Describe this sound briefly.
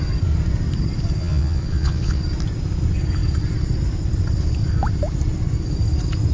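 Hands splashing and squelching in shallow muddy water while groping for fish, in short scattered sounds over a steady outdoor background with birds chirping.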